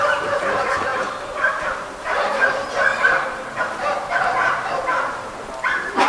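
German shepherd dog whining and yelping in a near-continuous string of high-pitched cries with short breaks, with a sharper, louder yelp about six seconds in.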